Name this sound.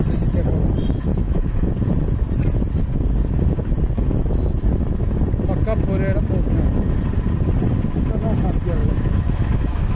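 vehicle engine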